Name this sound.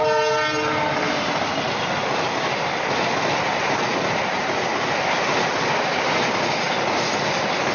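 train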